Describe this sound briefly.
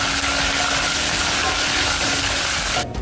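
Curry leaves, garlic and dried red chillies sizzling in hot coconut oil in a saucepan as they are stirred with a spatula, the tempering (tadka) stage of the dish.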